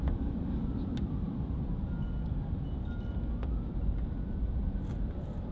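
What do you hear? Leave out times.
Braided fishing line sawing back and forth behind chrome trunk-lid emblem letters, cutting through the adhesive: scattered small clicks and ticks.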